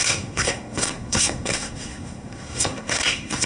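A deck of oracle cards being shuffled by hand: quick, crisp shuffling strokes in short runs, with a pause of about a second around one and a half seconds in.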